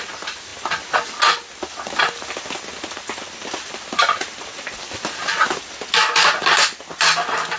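Folding camp table being set up: a slatted roll-up tabletop handled and laid onto its metal frame, giving irregular clattering clicks and knocks, with a cluster of sharp clacks near the end.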